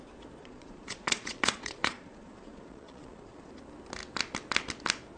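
Kinder Joy eggs handled in their plastic-foil wrappers, the wrappers crinkling in two short bursts of sharp crackles, about a second in and again about four seconds in.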